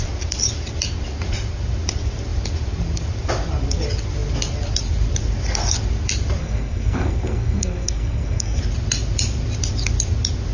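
Knitting needles clicking and tapping against each other in quick, irregular ticks as stitches are worked onto a scarf, over a faint steady low hum.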